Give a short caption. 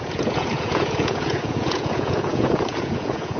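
Motorcycle engine running steadily at low speed, with wind buffeting the microphone in a few brief gusts.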